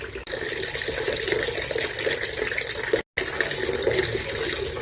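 Steady running or splashing water noise, cutting out completely for a moment about three seconds in.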